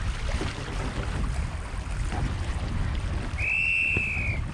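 Gusty wind buffeting the deck-mounted camera's microphone over water rushing and splashing along the hull of a Streaker sailing dinghy under way. About three and a half seconds in, a single high whistling tone sounds for about a second.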